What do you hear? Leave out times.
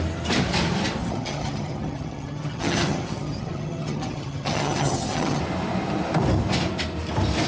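2016 Peterbilt 320 automated side-loader garbage truck running, with repeated loud bangs as its arm lifts and dumps green waste carts and the lids slam open.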